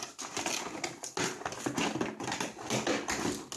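Hands rummaging in a cardboard toy box: irregular clicks, knocks and rustling of the packaging, with a few sharper knocks.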